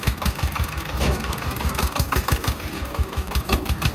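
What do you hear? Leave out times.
Công nông three-wheeled dump truck's 24-horsepower single-cylinder diesel engine running with a fast, even chugging beat as the truck pulls away.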